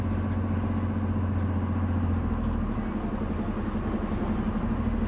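Diesel engine of an MSRTC bus running at low speed, heard from inside the front of the bus as a steady low drone.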